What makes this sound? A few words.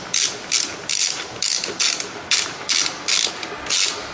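ratchet wrench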